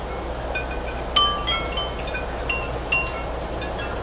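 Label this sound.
wind chime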